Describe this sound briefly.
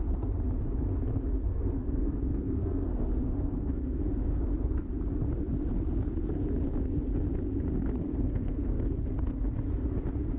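Wind rushing over the microphone of a racing cyclist's camera at speed: a loud, steady low rumble with no letup.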